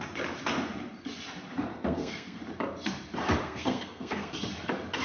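Hand tools scraping and shaving along the plywood surface of a curved wooden mould, worked by two people at once: a quick, uneven run of strokes, about three a second.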